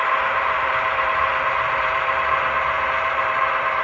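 HO-scale model diesel locomotive's sound decoder playing a steady engine sound through its small speaker, thin and without bass.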